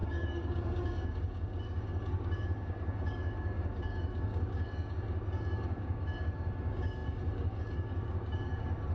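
Inside the cab of a vintage electric railway car on the move: a steady low rumble with a thin, constant whine above it.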